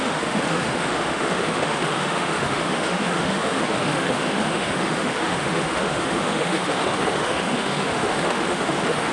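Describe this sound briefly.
Shallow rocky stream flowing over and between boulders: a steady, soft, even water sound with no distinct events.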